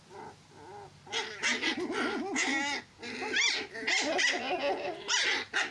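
Two puppies squabbling: a dense run of high-pitched yaps and growls that starts about a second in.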